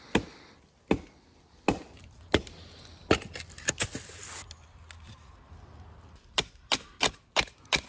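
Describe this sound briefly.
Large curved chopping knife striking and splitting a wooden branch.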